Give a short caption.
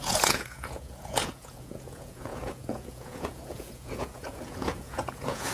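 Crunchy bites into a crisp water apple (jambu air citra), with wet chewing between them, close on a lapel microphone.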